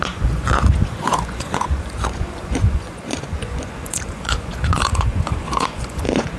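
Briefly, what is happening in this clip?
Close-miked biting and crunching of a hard, brittle, dark grey substance: a run of sharp snaps as the teeth crack it.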